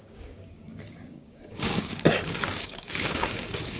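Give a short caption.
A thin plastic carrier bag crinkling and rustling as a ginger cat climbs into it and rummages among cardboard medicine boxes.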